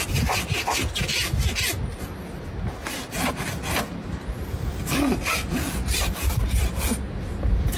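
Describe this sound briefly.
Farrier's rasp filing a horse's hoof, in quick back-and-forth scraping strokes that come in several runs with short pauses between them.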